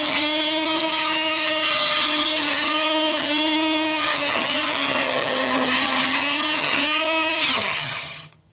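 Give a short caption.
Hand-held immersion blender motor running in a pot of cooked tomatoes and basil, puréeing them into soup. Its pitch sags and wobbles as the blade meets the chunks.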